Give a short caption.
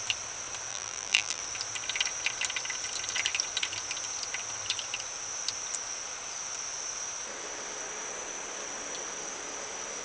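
A steady high-pitched chorus of insects singing.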